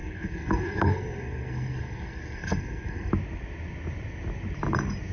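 A few light clicks and knocks of steel gear parts being handled and turned over, the loudest about a second in, over a faint steady low hum.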